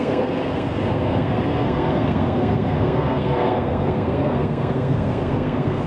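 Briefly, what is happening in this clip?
Jet engine noise from an Airbus A380's four Rolls-Royce Trent 900 turbofans as it flies a low pass overhead.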